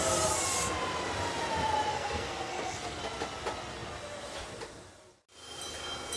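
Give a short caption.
Kintetsu 3200 series train's early Mitsubishi GTO-VVVF inverter. First a falling whine of several tones as the train brakes. After a brief break, a steady tone gives way to a stepped, rising whine as the train pulls away.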